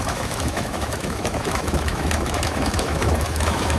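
Pole-and-line tuna boat's water sprays hissing and pattering onto the sea surface, the spray system used to keep the tuna school near the boat, over a steady low engine hum, with many small scattered clicks and slaps.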